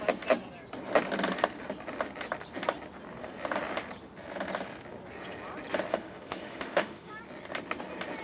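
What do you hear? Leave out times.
Indistinct chatter of onlookers throughout, with irregular scraping and knocking as a Clydesdale colt rubs its rump against a fence rail to scratch an itch.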